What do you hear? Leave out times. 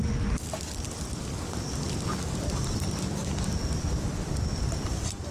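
Campfire of burning logs crackling.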